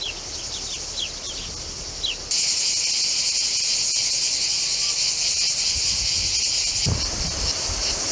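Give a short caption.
Cicadas buzzing in olive trees.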